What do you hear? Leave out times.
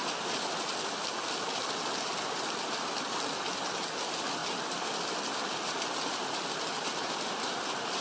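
Small stream tumbling down a rocky slope in a white-water cascade.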